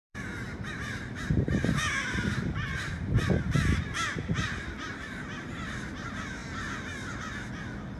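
Many crows cawing over one another in rapid, overlapping calls, cutting in abruptly and busiest in the first half: the adult crows scolding a man holding their fledgling. A few low thumps sound underneath.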